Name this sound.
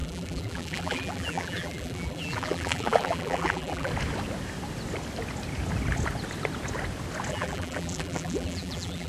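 bird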